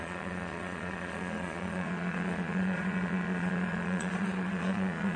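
Steady machine hum at one fixed pitch over a low background noise, getting a little louder about one and a half seconds in.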